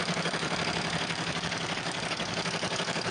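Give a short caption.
Multi-head computerized embroidery machine running, its many needle heads stitching together with a steady, rapid mechanical clatter.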